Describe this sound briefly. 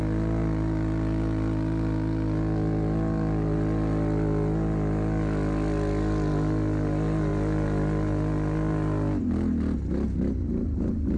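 ATV engine running hard at steady revs on a sandy uphill climb.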